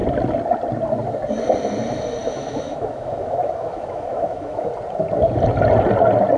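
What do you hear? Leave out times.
Scuba diver breathing through a regulator underwater.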